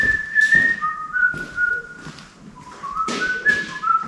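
A man whistling a tune: a long held high note, a few lower notes, then a run of notes stepping upward near the end. Light knocks and clatter from tools and things being moved around the shed sound under it.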